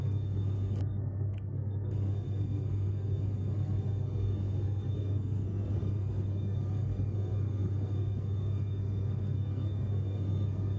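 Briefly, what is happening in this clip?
Steady low drone of an aircraft in flight heard from inside the cabin: engine and airflow noise, unchanging throughout.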